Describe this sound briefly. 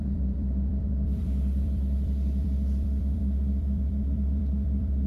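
Inside an ÖBB class 5047 diesel railcar under way: a steady low rumble from the engine and running gear, with a constant hum over it and a rushing noise from the wheels on the track.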